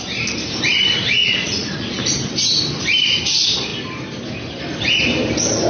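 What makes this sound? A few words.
birds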